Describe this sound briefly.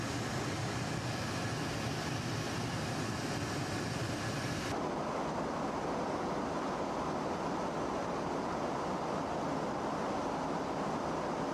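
Steady aircraft noise in flight: an even roar of engines and rushing air.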